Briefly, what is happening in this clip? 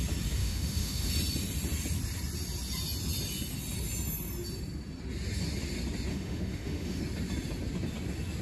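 Freight cars rolling past on steel rails: a steady, loud rumble of wheels and car bodies.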